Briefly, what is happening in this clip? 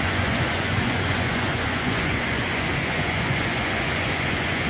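Heavy rain pouring down onto paving and flooded, running ground.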